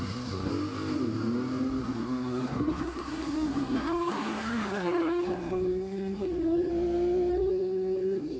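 BMW E46 race car accelerating hard from the start line, its engine climbing in pitch and dropping back at several gear changes. It passes close with a sweep down in pitch about four and a half seconds in, then runs on at high revs as it pulls away up the hill.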